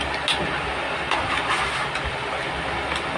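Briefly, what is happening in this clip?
Small cardboard product box and its plastic inner tray being handled and pulled open by hand: a handful of sharp clicks and taps scattered over a steady low hiss.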